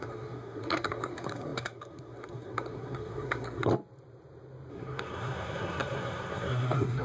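Metal parts of a mechanical vape mod clicking as they are handled, with one sharp click about halfway through. Then, from about five seconds in, a steady crackling hiss as the mod fires its atomizer coil and the e-juice sizzles on it during a draw.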